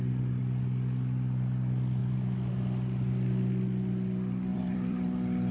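Cessna 182's piston engine and propeller at full takeoff power through the takeoff roll and liftoff: a loud, steady drone that grows fuller about four and a half seconds in as the plane climbs away close by.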